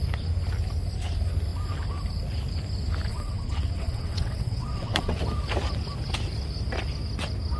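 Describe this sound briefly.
Outdoor ambience: a steady high-pitched insect chirring.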